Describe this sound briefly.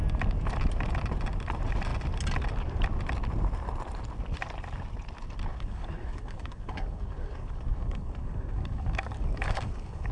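Mountain bike descending a rocky trail: tyres rolling and bumping over loose stones, and the bike rattling and clattering with a dense run of irregular knocks over a constant low rumble.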